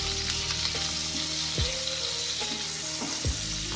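Onion chunks and green capsicum sizzling steadily in hot oil in a nonstick kadhai while a wooden spatula stirs them, with a few light taps of the spatula on the pan. The vegetables are being sautéed lightly, not browned.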